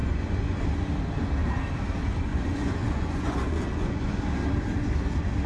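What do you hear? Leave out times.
CSX freight train's loaded centerbeam flatcars rolling past close by: a loud, steady rumble of wheels on rail.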